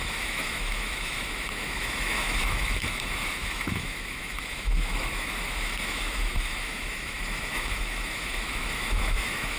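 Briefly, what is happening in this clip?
Rushing whitewater of a river rapid heard from a kayak, a steady hiss that grows louder as the boat runs into the rapid.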